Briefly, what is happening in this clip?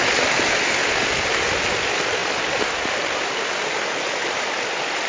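Water of a shallow, rocky creek rushing over stones.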